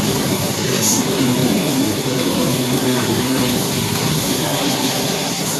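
Steady low hum and background din of a supermarket frozen-food aisle, with no single event standing out.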